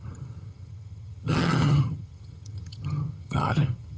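A man breathing heavily into a handheld microphone: one breathy spoken word about one and a half seconds in, then two short exhales near the end, with near silence between them.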